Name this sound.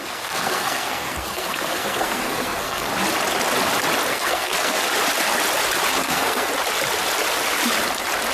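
sea waves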